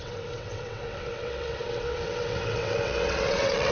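A motor vehicle approaching: a steady engine hum that grows gradually louder.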